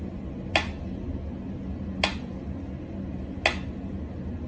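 Mechanical pyramid metronome ticking at a slow tempo: three sharp ticks about a second and a half apart.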